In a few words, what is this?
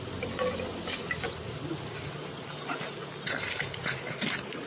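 insect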